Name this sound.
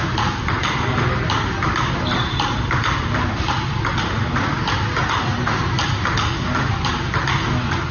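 table tennis ball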